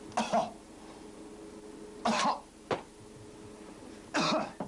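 A man coughing hard in short bouts, several times, to bring up a tooth root loosened in the extraction.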